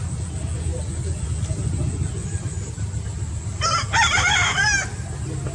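A rooster crowing once, about three and a half seconds in: one wavering call lasting a little over a second.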